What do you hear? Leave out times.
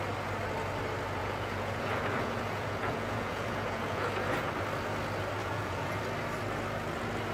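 Caterpillar hydraulic excavator's diesel engine running steadily as it works.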